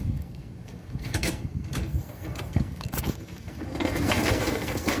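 Hydraulic floor jack being worked under a golf cart: scattered metal clicks and knocks, then a longer rattling scrape about four seconds in.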